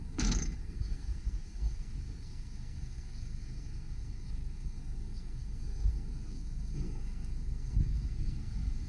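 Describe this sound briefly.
Wind buffeting a camera microphone outdoors: an uneven low rumble.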